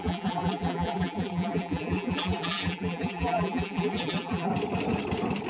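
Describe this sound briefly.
Stationary engine with a large flywheel running steadily.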